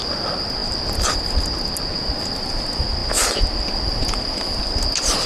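A steady chorus of night insects holding one high, unbroken trill, with a few short clicks and crunches on top, the loudest about three and a half seconds in.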